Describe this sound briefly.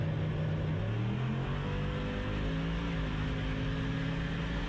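Turbocharged engine heard from inside the cab, running steadily.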